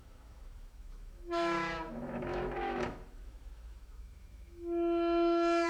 Mladinska, Maribor, Slovenia - late night creaky lullaby for cricket/25
quiet doors, and cricket, getting more distant and silent with nearby autumn